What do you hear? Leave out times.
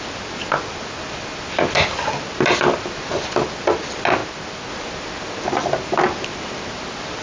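A dry pruned kiwi branch knocking and scraping on a wooden floor as a cat bats and rolls on it. The sound is a string of irregular sharp taps and clicks.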